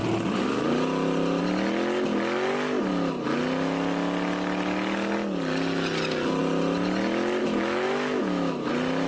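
A car engine revving hard and held at a steady high pitch during a burnout, dropping briefly and climbing back several times.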